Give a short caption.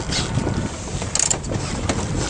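Sailboat deck hardware being worked as the jib is trimmed: the sheet winch and rope running through the blocks give several short bursts of ratcheting and rope hiss.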